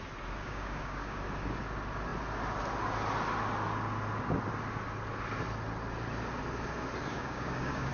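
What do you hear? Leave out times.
Truck engine running steadily, heard while riding on the truck, its engine note shifting up and down a few times as it changes speed, over a haze of road noise.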